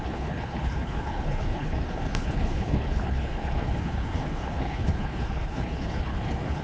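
Steady low rumble of a Ram pickup truck driving on a snow-covered road, heard inside the cab: engine and tyre noise.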